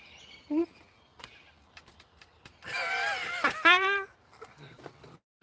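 A person's voice, not words: a brief sound about a second in, then a drawn-out, high-pitched call about three seconds in that rises and falls, with a few light clicks between.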